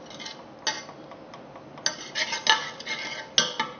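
Metal slotted spoon scraping and clinking against the inside of an aluminium pot while freshly steamed rice is fluffed and turned over. Scattered short knocks, coming thickest about two to three seconds in.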